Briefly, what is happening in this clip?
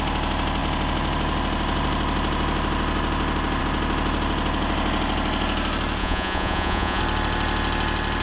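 Diesel generator-set engine running steadily at constant governed speed after a complete overhaul and injection-pump timing.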